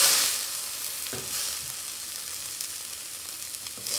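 Burger patties sizzling on a grill over open flames. The sizzle is loudest just after the start and eases off, with a brief surge about a second in.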